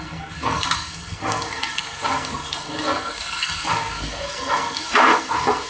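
Cauliflower florets being pushed off a plastic plate into an aluminium pot: scattered rustles and soft clunks as they tumble in, with one louder knock about five seconds in.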